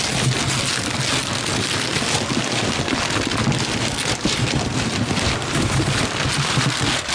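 Several people ripping and crumpling Christmas wrapping paper off gift boxes at the same time, making a dense, continuous crackle of tearing paper.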